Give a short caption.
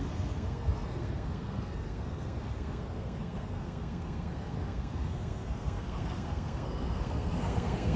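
Cars driving slowly along a cobblestone street, their tyres rumbling on the stones.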